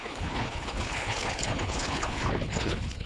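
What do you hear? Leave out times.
Mountain bike rolling downhill on a dry gravel and dirt trail: a steady rush of wind buffeting the camera microphone over tyre rumble, with scattered clicks and rattles from the bike over the rough surface.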